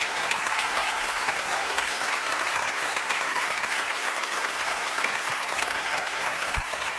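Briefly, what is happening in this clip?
Audience applauding steadily, a dense, even clapping of many hands.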